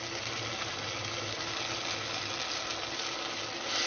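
Chicken in a spicy sauce sizzling in a pan, a steady hiss with a low hum under it; near the end a spatula stirs through it.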